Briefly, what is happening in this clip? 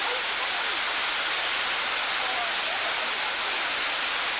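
White water cascading down a rocky waterfall: a steady, unbroken rushing.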